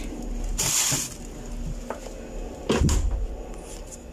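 Rustling and handling noises close to the microphone, with a dull thump about three seconds in.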